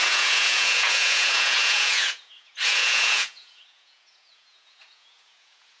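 Cordless jigsaw cutting a wooden board: a steady high motor whine with blade noise for about two and a half seconds, a brief stop, then a second short burst of about half a second.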